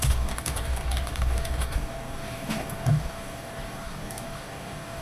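Typing on a computer keyboard: a quick run of key clicks for about two and a half seconds, then a few scattered clicks, over a faint steady hum.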